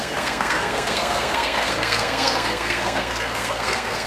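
Indistinct chatter of spectators around an outdoor show ring: a steady murmur of many voices with no clear words.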